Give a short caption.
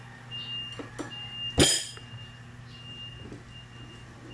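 A kitchen knife stabbed into the lid of a tin can to open it: a few sharp metallic knocks.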